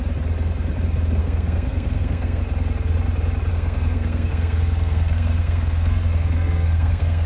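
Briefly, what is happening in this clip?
BMW R1200 GS boxer-twin engine idling steadily, a low, even engine note.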